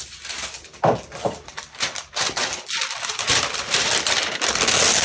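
A sheet of wax paper crinkling and rustling as it is handled, with a dense run of crackles that is loudest near the end.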